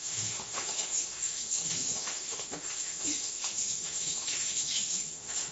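Water running from a tap and splashing into a sink, with irregular splashes; it fades near the end.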